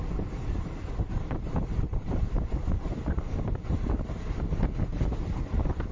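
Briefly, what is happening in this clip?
Steady running noise of a moving passenger train heard from inside a carriage: a constant rumble and rush, with faint wheel clatter.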